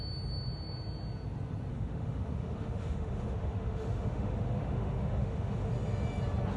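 Diesel switching locomotive and its railcars rumbling low and steady during yard switching, with a few faint clicks.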